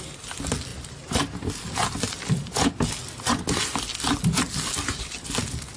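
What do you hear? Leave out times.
Slime being squished and stretched by hand, giving a continuous crackling with many irregular sharp pops.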